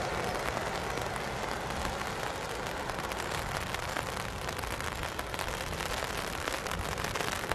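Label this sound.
jet engine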